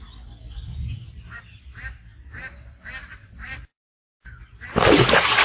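A person lunging into waist-deep pond water: one loud splash about four and a half seconds in, lasting about a second. Faint bird calls before it.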